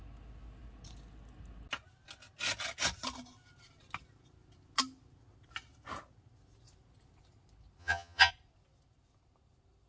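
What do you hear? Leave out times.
Scattered clicks, knocks and scrapes of bamboo and sticks being handled beside a campfire.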